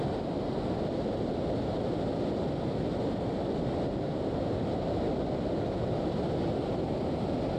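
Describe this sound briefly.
Shallow rocky river running over rapids: a loud, steady, low-pitched rush of water.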